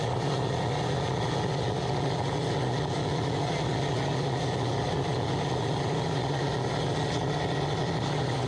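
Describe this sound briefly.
Waste oil burner firing under a pan of water: the blower and flame run steadily and loudly, with a strong low hum that does not change.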